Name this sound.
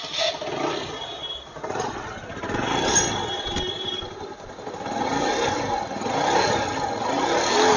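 motorcycle engine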